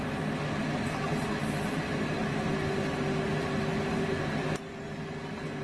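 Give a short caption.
Steady whirring hum of a kitchen appliance fan.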